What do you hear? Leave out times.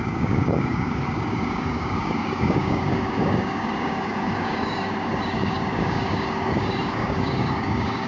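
Rice combine harvester running steadily as it drives through the paddy cutting and threshing rice: a continuous engine and machinery hum with light ticking.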